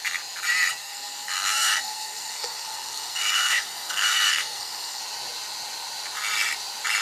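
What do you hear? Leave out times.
Handheld rotary tool running with a steady high whine, its small bit chamfering the port edges of a Yamaha CT2 175 two-stroke cylinder in many short grinding strokes, each a brief rasp.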